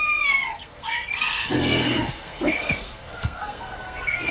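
Farmyard chickens clucking and calling: a string of short squawks that bend up and down in pitch, with a few lower, rougher calls among them.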